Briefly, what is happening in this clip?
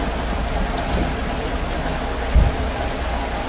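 Steady rain falling in a city street, an even hiss with a low rumble underneath and a faint steady hum.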